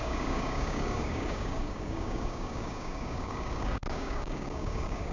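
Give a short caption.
Motorcycle engine running steadily while riding along.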